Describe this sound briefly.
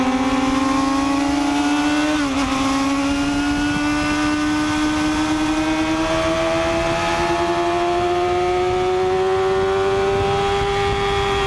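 Onboard sound of a Triumph Daytona 675 sport bike's engine running on a wet track. The note is held and slowly rises and falls.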